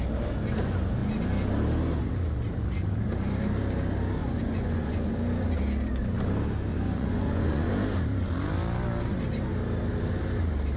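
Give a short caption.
Can-Am ATV's V-twin engine running under throttle while riding a dirt track, its pitch rising and falling again and again as the rider opens and closes the throttle.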